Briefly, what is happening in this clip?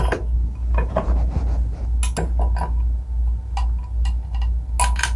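Small metal parts clicking and clinking as a brass ceiling light canopy and its decorator screws are handled against the metal mounting plate.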